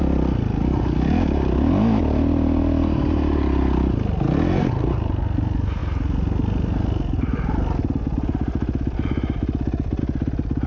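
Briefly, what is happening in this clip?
Dirt bike engine being ridden, revving up and down again and again as the throttle opens and closes.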